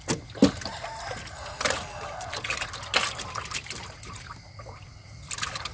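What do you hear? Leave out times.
Water splashing and dripping in irregular splashes as fish are scooped out of the water with a hand net.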